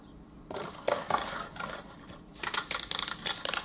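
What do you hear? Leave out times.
A cardboard shipping box and its bubble-wrap packing being handled.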